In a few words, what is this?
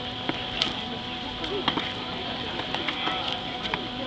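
martial arts strikes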